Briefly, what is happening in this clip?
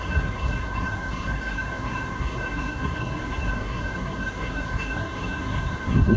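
Railway level-crossing warning bells ringing continuously while the boom gates are down, a steady high ringing tone.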